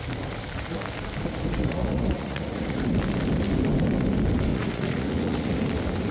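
Heavy rain falling steadily, with scattered close drops ticking, and a low rumble of thunder that swells about the middle and dies away.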